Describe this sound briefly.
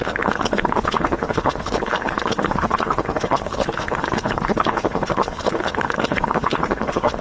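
Water boiling, a steady dense bubbling.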